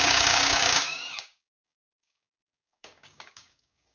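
Cordless impact wrench hammering on the rusty single bolt of a classic Mini rear subframe's trunnion, undoing it in a brief burst and then a longer burst of about a second and a half. Near the end, faint light metal clinks.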